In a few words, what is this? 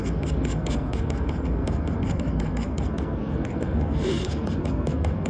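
stylus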